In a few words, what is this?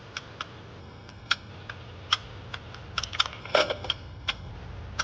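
mountain bike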